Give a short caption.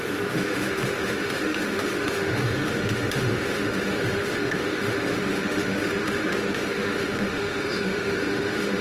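Arborio rice sautéing in fat in a skillet while being stirred with a wooden spoon: a steady sizzle with scattered clicks and taps of the spoon against the pan.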